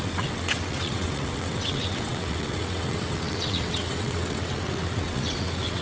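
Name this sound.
outdoor ambience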